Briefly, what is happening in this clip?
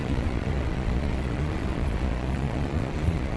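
Street traffic: motor vehicle engines running and passing.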